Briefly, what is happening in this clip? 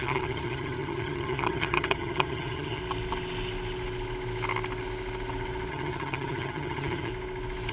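Sailing yacht under way in a rough sea: a steady drone with a constant hum, over wind and water noise.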